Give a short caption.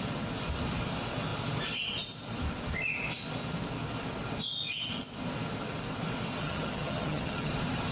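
Dance soundtrack played over theatre speakers: a steady rushing noise like wind or distant traffic.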